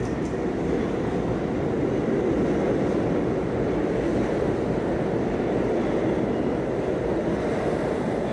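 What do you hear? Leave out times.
New York City subway trains on the move. A train pulls out with its motor whine rising in pitch and its wheels rumbling and clacking over the rail joints.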